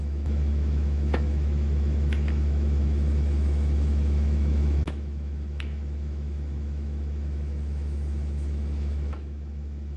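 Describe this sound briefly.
Snooker balls clicking: about ten short, sharp clicks spread irregularly as the cue strikes the cue ball and balls hit each other. A steady low hum runs underneath and is the loudest thing.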